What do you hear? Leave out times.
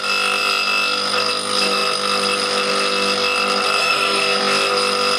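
Electric motor of a tool and cutter grinder running with a cup grinding wheel spinning.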